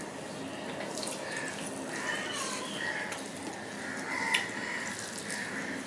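Bare hand mixing and squeezing puffed rice with curry on a steel plate: soft, wet squishing and rustling, with a sharp click about four seconds in.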